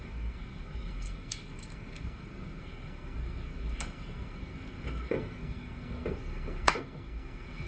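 Scattered small clicks and knocks of pliers working a hose clamp on the coolant return hose at a plastic coolant expansion tank, with one sharp click about seven seconds in.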